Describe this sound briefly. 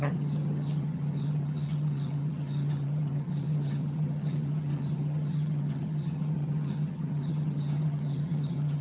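A steady low hum.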